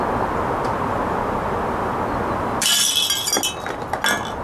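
Steel BB fired from a CO2 BB revolver striking a tin can about three seconds in: a sharp metallic clink with ringing. The can is knocked over and clatters twice more as it falls.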